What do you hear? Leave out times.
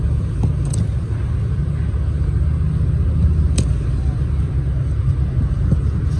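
Steady low outdoor rumble.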